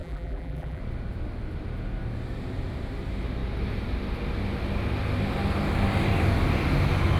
Taoyuan - Traffic noise
In front of a convenience store, Sony PCM D50 + Soundman OKM II
Taoyuan County, Taiwan